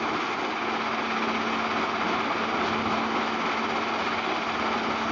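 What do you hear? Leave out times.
Steady din of quarry machinery: mobile jaw and cone crushers running together with the diesel engine of a Liebherr R946 crawler excavator.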